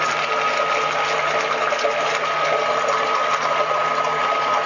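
Small electric motor of a homemade mash-tun mixer running steadily: an even whir with a constant high whine and a low hum, over a steady hiss.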